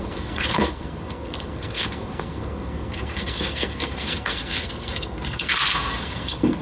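Knocks and clatter of watering gear, a plastic spray bottle among it, being set down and handled on a balcony ledge, with some rustling. A sharp click comes about four seconds in, a short hiss about five and a half seconds in, and a last small knock near the end.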